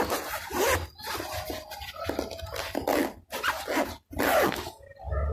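Backpack zipper, freshly repaired, being run back and forth in about seven quick strokes of the slider along the teeth.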